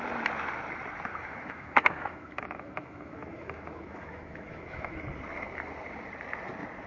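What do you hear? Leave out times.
Sea water rushing and washing steadily, swelling and easing like waves on a shingle shore.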